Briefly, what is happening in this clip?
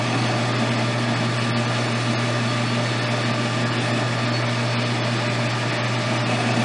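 Metal lathe running with a steady hum while the tool rough-turns a taper on an O1 tool steel shaft.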